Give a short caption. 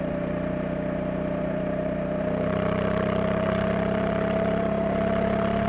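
Honda Africa Twin 1100 DCT's parallel-twin engine on its stock exhaust, running under way at an easy pace.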